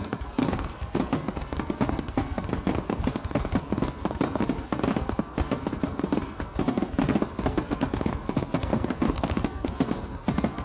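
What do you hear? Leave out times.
Fireworks display.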